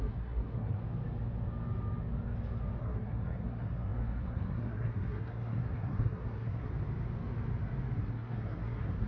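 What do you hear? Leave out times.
Steady low rumble and hum heard from inside an enclosed Ferris wheel gondola during the ride.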